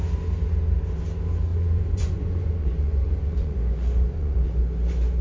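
A steady low hum, with a few faint clicks, the clearest a little over one and a half seconds in.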